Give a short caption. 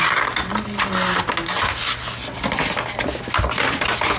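Scissors cutting through folded sheets of regular 8.5 by 11 paper: a long run of short snips mixed with the rustle of the paper being handled and turned.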